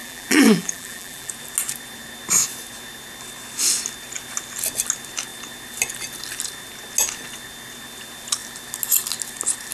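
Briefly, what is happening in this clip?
Close-up eating sounds: chewing a kale salad, with sharp clicks of a metal fork against the plate scattered throughout.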